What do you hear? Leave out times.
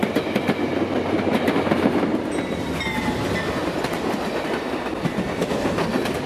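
A train passing close by, led by a BNSF Dash 9 diesel locomotive.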